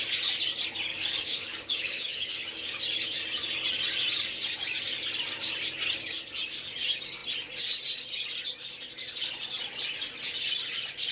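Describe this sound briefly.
Several budgerigars chattering and warbling nonstop, many high chirps and squawks overlapping.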